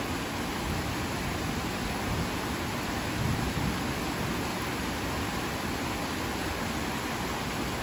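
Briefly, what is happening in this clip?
Heavy rain falling steadily, a dense even hiss.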